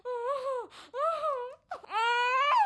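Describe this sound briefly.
A person crying and wailing in high-pitched cries that rise and fall, one after another with short breaks between.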